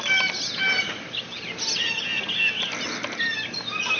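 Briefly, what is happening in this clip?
Songbirds chirping and calling: many short, high chirps, overlapping one another, over a faint outdoor hiss.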